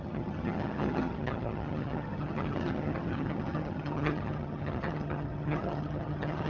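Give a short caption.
Hyundai Robex 210LC-3 excavator working, its Cummins 6BT six-cylinder diesel running steadily under a continuous metallic clatter and clanking.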